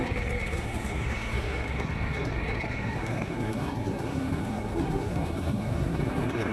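Aircraft noise: a steady engine rumble with a high whine that fades out about three seconds in, and a whistle that falls in pitch just after the first second.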